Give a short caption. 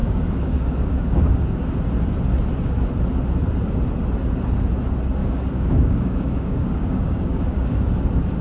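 Steady low rumble of tyre, road and engine noise heard inside a car moving at highway speed, with a few brief thumps along the way.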